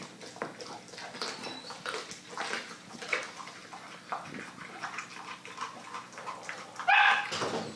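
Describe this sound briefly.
American Staffordshire Terrier chewing and tearing at a whole raw chicken: a steady run of small wet chewing and crunching clicks.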